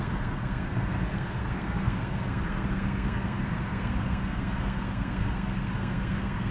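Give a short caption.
Steady hum of a Boeing 757-200's cabin air-conditioning and ventilation: a few low droning tones under an even rush of air.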